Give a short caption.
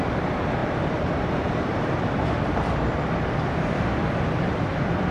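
Steady jet aircraft engine noise, an even rushing sound with no distinct tone that holds at one level.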